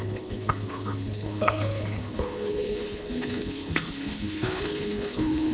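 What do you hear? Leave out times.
Chopped shallot sizzling in hot olive oil in a nonstick frying pan as a wooden spoon stirs it, with a few light knocks.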